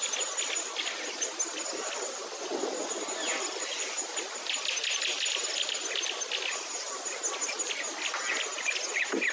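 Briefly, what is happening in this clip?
Background birds and insects.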